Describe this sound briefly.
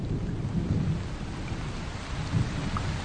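Thunderstorm: low rolling thunder that rumbles in slow swells over a steady hiss of rain.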